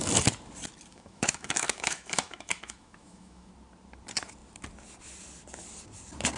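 Paper sticker being handled: rustling and crinkling as the backing is peeled off and the paper piece is pressed onto a sketchbook page, in several short bursts with sharp clicks.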